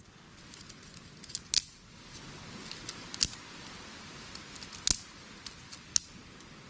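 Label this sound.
twigs snapping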